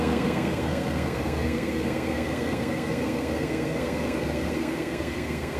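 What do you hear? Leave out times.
Single-engine propeller tow plane at full takeoff power on an aerotow, pulling a glider into the air; its engine drone is steady and slowly fades as the pair climbs away.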